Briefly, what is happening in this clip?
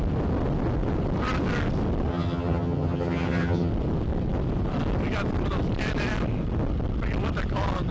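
Loud, distorted wind buffeting on the microphone of a riding dirt bike, with the Yamaha WR450F's engine beneath it at road speed.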